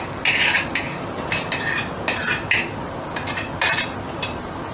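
A spoon scraping and knocking against a stainless-steel saucepan and bowl as cooked oatmeal is scooped out of the pan, in an uneven string of short clinks and scrapes.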